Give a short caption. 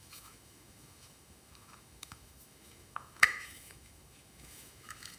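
A small plastic toy case being handled.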